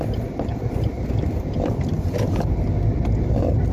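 Steady low rumble of a car driving on the road, heard from inside the cabin, with a few light, irregular clicks.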